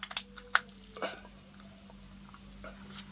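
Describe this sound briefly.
Shells of cooked giant freshwater shrimp being cracked and torn apart by hand: irregular sharp cracks and tearing snaps, some in quick clusters, over a steady low hum.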